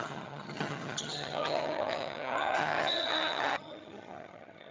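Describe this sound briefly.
Volleyball rally in a gymnasium: sharp ball contacts amid shouts and cheers that echo in the large hall.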